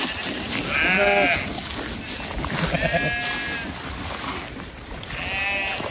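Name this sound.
sheep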